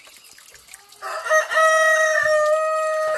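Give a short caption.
A rooster crowing.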